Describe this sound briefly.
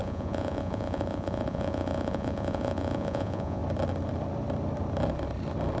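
A 2002 MCI D4000 coach heard from on board, its Detroit Diesel Series 60 diesel engine running steadily.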